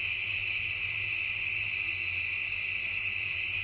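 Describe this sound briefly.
Late-summer insect chorus of crickets and similar insects, a steady high chirring in several pitches layered together.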